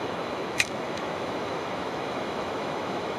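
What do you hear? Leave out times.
Steady sound of flowing river water, an even hiss with no rhythm.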